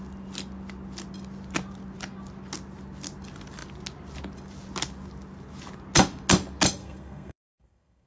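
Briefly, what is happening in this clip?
Thick, puffy slime squeezed and kneaded by hand, giving small clicks and pops.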